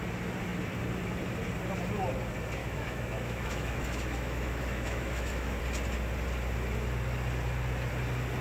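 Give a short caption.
Bus engine and road noise heard from inside the passenger cabin while driving: a steady low hum whose pitch shifts a little a few times, with passengers talking over it.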